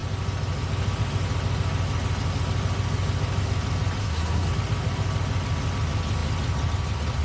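Small-block Chevy V8 idling steadily. The idle mixture screw of its Edelbrock carburetor is being turned in, leaning the mixture until the idle sags toward stalling.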